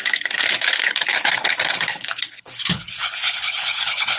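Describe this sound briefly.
A plastic sachet of gulaman (agar powder) crinkling as it is torn open.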